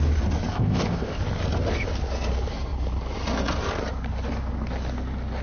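Footsteps crunching in snow over a steady low rumble, with a loud bump about half a second in.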